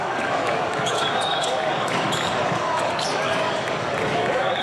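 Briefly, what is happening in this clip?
Din of a large indoor hall with several volleyball courts in play: many voices calling and shouting, volleyballs being struck and bouncing, and several high, steady whistle blasts.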